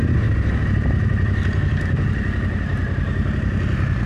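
Motorcycle engine running steadily, with a thin steady whine above the engine note.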